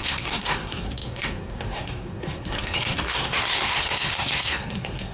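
Plastic snack bag crinkling as it is handled and opened, in two spells of dense crackling, the second starting about halfway through.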